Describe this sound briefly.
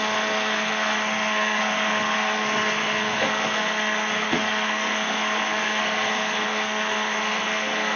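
Blender motor running steadily at one speed: a loud, even whir with a constant hum underneath.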